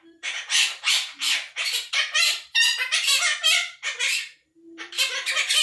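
Quaker parrot (monk parakeet) chattering and mimicking talk in rapid bursts of squawky syllables, with a brief pause near the end before it starts again.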